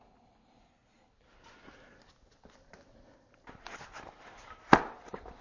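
Mountain bike tire being worked onto the rim by hand over a CushCore foam insert: faint rubber scuffing and rubbing that gets busier about halfway through, with a single sharp snap about five seconds in.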